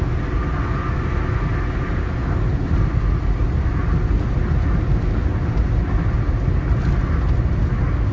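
Steady road and engine noise of a car cruising on a highway, a continuous low rumble of tyres and motor.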